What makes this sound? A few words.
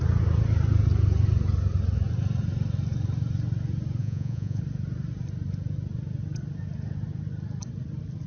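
motor vehicle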